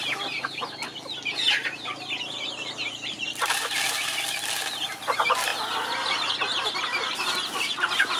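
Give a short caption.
A flock of young chicks peeping constantly.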